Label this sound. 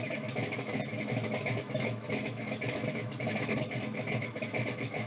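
car engine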